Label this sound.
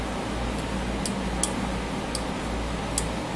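clicking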